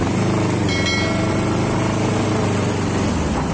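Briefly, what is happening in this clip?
Riding a two-wheeler through city traffic: steady wind and road roar on the microphone over an engine drone that rises and falls.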